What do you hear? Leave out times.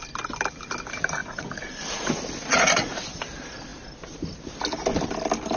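Hot tea poured from a metal kettle into glass tea glasses, in several short pours, with sharp clinks of glass and kettle between them.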